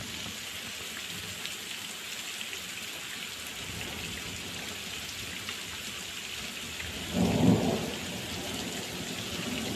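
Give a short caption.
Heavy rain pouring steadily onto wet paving, with thunder.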